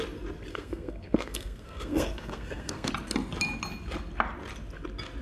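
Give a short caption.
Eating at a shared table: chopsticks and serving tongs clicking and scraping against ceramic bowls and plates, with chewing and wet mouth sounds.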